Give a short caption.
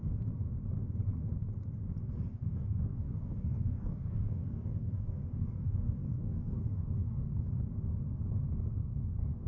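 Steady low rumble of wind and road noise on the microphone of a camera riding on a moving bicycle.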